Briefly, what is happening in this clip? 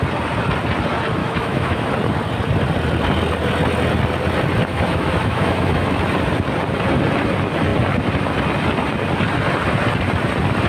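Yamaha Serow 250's single-cylinder engine running on the move, its pitch drifting slowly up and down, under a steady rush of wind over the microphone.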